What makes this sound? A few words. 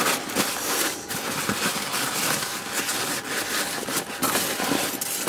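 tissue paper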